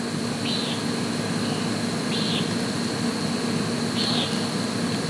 Soundscapes > Nature
Nighthawk before dawn Sony D100 MAY 21 2025 vTWO
The joy of recording audio is that you can set up a recorder, then go on and do other things like write, garden, wash dishes, heck, you can even participate in this wonderful hobby as you sleep! That is exactly - and happily - what happened to me recently. I set up my Sony PCM D100 and its built-in microphones oriented in X-Y in the weeds at the edge of a small town park. I then went to sleep. Imagine my great surprise the next morning then when I discovered I had " captured " one of my favorite sounds which, to me, is representative of summer: the call of the Common Nighthawk. The scientific name of this mosquito eater is Chordeiles minor. From what I could estimate from my timeline, about 2:30 in the morning this Nighthawk started flying slow circles around the park neighborhood and began its sad-sounding single note call. Enjoy this sound of summer!
Birds, Peaceful, Nature, Chordeiles, Chordeiles-minor, Overnight, Forest, Bird, Nighthawk, Park